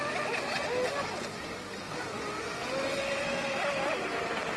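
Pro Boat Shockwave 26 RC speedboat with a brushless electric motor, running flat out across the water: a high motor whine that wavers up and down in pitch over a steady hiss.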